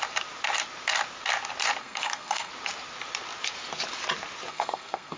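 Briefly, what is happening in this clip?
Irregular small clicks and taps of hard plastic and metal parts being handled as a handle mount is fitted onto a camcorder's accessory shoe and its thumbscrew worked, coming in clusters with short pauses between, over a faint steady high tone.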